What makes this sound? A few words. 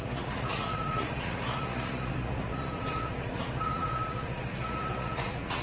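reversing alarm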